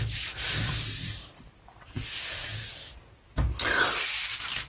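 Hands rubbing paper, smoothing white cardstock down onto cardboard stuck with double-sided tape. It comes in three rubbing strokes of about a second each, with short gaps between them.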